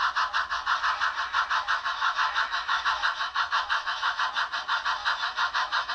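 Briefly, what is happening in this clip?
Sound-equipped On30 model steam locomotive, its Tsunami sound decoder playing steam exhaust through the model's small speaker: quick, even chuffing that runs steadily as the locomotive moves.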